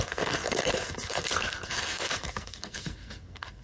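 Wax-paper wrapper of a 1989 NBA Hoops card pack crinkling and tearing as it is peeled open by hand, a quick run of small crackles that dies away near the end.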